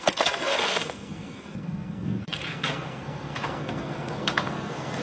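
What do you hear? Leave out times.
Skateboard wheels rolling on concrete, with sharp clacks and knocks of the board scattered throughout.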